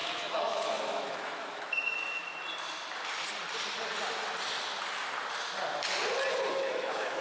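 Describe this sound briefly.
Table tennis balls clicking off bats and tables in a hall where several tables are in play, over a murmur of voices.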